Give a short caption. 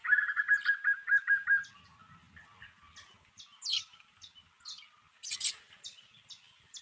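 Budgerigar in a nest box giving two bursts of rapid, evenly pulsed chattering calls, with scattered clicks.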